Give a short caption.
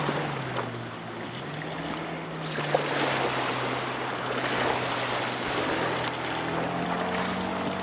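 Motorboat and jet ski engines running offshore over a steady wash of waves and wind.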